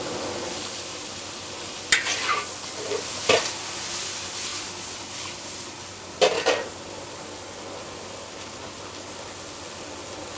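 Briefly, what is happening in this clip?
Vegetables sizzling in a hand-hammered steel wok over a gas burner, a steady frying hiss throughout.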